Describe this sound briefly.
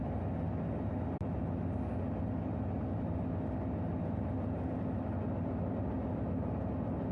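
Irisbus Citelis 18 articulated bus's IVECO Cursor 8 diesel engine running at a steady, even pitch.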